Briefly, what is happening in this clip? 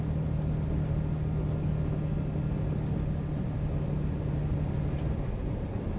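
Semi truck's diesel engine droning steadily from inside the cab while driving, over tyre and road noise.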